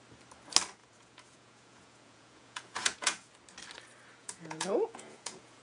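Paper cutter trimming a strip of paper: a sharp click a little under a second in, then a cluster of clicks around three seconds in.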